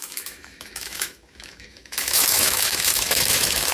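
Clear plastic bag crinkling as it is handled and pulled open around a bundle of rib-knit cuffs: faint rustling at first, then steady, louder crinkling from about two seconds in.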